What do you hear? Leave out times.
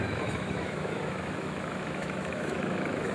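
Fireworks display going off in the distance: a continuous rumble of booms.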